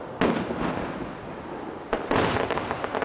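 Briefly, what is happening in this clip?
Aerial fireworks shells bursting one after another, each sudden bang trailing off in a long echoing rumble.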